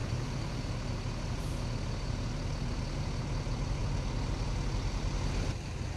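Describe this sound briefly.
Diesel engine of a Mercedes-Benz O500RS 1836 coach running low and steady as the coach rolls slowly past at close range.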